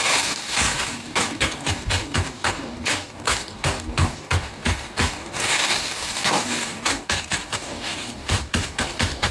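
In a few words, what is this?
clicks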